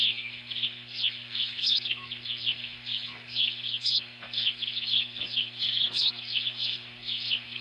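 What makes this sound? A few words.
osprey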